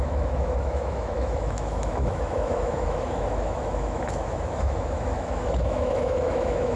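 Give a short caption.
Steady running noise of vehicles at a railway station.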